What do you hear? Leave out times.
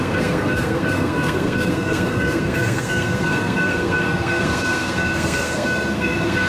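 The last empty flatcars of a freight train clatter through the crossing in a regular wheel rhythm that fades off.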